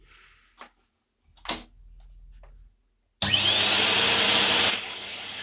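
A few clicks, then the Hetty vacuum cleaner's motor starts about three and a half seconds in, its whine rising quickly to a loud steady run. After about a second and a half it drops sharply in level and the whine slowly falls.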